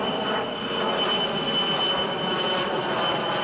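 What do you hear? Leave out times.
Beriev Be-200 amphibian's twin D-436TP turbofans running through a display pass.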